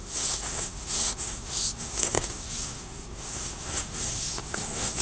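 Light, irregular rustling and scraping of a fly rod and fly line being handled by hand, with a few sharper clicks. The loudest click comes about four and a half seconds in.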